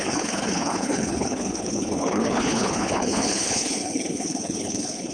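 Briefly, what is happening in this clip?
Motorcycle engine running steadily while riding, with road and wind noise.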